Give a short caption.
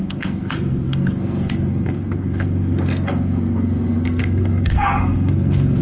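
Plastic Lego pieces clicking as they are handled and pressed onto a model, with a few scattered sharp clicks over a low steady hum.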